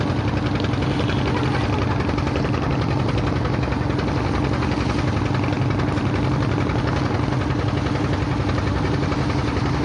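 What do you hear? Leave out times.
A boat's engine running steadily, heard from on board: an even drone with one constant tone that does not change in speed.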